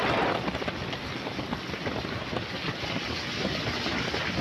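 Steady rush of wind buffeting the microphone, over the road noise of a moving car.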